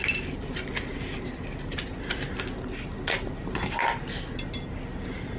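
Scattered light clicks and taps of hardened chocolate pieces from a candy kit being handled and pulled apart by hand, the sharpest click about four seconds in.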